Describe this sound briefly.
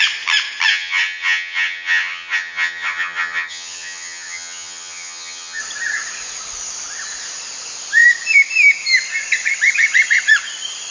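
Forest birds calling.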